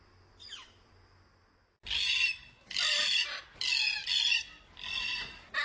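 A northern flicker gives one short falling call under low background hiss. About two seconds in, a red-tailed black cockatoo starts a run of five or six loud, harsh calls, each about half a second long.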